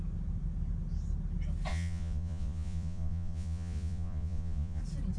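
Steady low engine and road rumble inside a moving bus cabin, with a short clatter about two seconds in.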